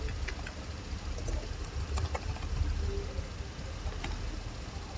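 A few faint, scattered clicks of a computer keyboard and mouse over a steady low background rumble.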